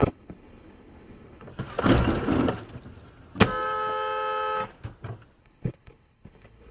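Car horn sounded in one steady blast of about a second, at a car cutting in close ahead, with a loud rough burst of noise about a second before it.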